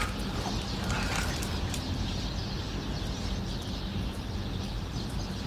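A cat eating wet food from a paper bowl: faint, scattered chewing and licking clicks over quiet outdoor background noise.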